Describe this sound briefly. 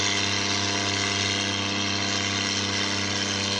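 A ship's diesel engine running steadily.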